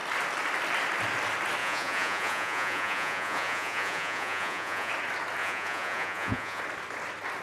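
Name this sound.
applause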